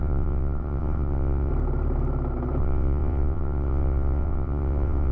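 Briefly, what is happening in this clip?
Trail motorcycle engine idling steadily close by, an even unchanging running note.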